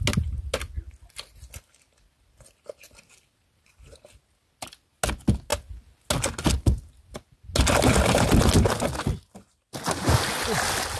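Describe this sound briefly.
A freshly caught yellowfin tuna knocking against the wooden planks of a small boat as it thrashes and is worked down into the hold.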